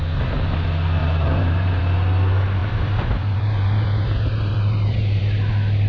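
Motorcycle engine running steadily under way, a constant low drone with wind and road noise over it; the engine note dips briefly about three seconds in.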